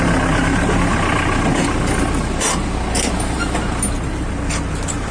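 Truck engine idling close by while other vehicles drive past. A few sharp clicks and knocks sound over it; the loudest comes about two and a half seconds in.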